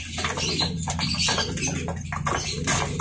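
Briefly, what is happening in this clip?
Racing pigeons pecking grain from a feeder: a rapid, irregular run of small taps and clicks.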